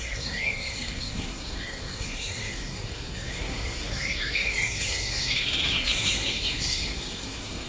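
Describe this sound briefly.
Many birds chirping and calling together in a dense chorus of short, high chirps over a faint steady hiss.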